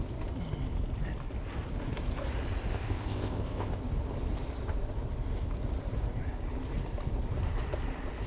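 Wind buffeting an action camera's microphone while a mountain bike rides along a trail, a steady dense rumble with occasional small knocks from the bike going over rough ground.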